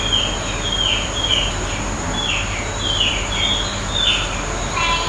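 A small bird chirping repeatedly: short, high chirps that slide downward, about two a second, with a lower held note near the end.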